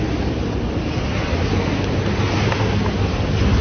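Steady rain falling, an even hiss with no distinct events.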